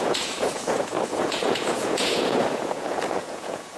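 Chalk tapping and scratching on a blackboard in a short irregular series of taps, the sharpest about halfway through.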